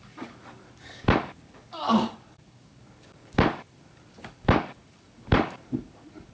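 A series of sharp single thuds, five of them at uneven gaps of about a second, the last one weaker. Between the first two there is a short, rushing, scuffling burst of noise.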